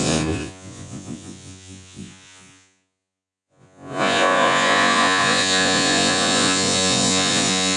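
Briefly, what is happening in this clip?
Bowl gouge cutting the outside of a spinning walnut log blank on a wood lathe: a steady, rough shaving-and-scraping noise as the tool peels off curls.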